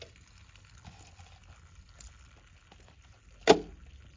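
A kitchen knife chopping through an empty plastic bottle: one sharp, loud crack about three and a half seconds in.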